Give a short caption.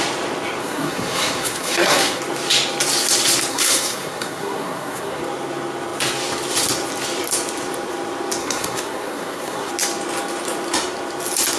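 Hands handling cardstock and small pieces of clear adhesive tape: scattered short rustles and light taps at irregular intervals, over a faint steady hum.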